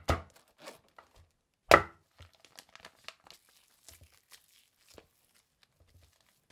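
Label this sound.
cabbage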